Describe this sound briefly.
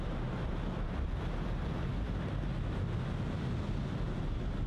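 Ocean surf washing up a sandy beach and breaking over rocks, with wind buffeting the microphone as a steady low rumble.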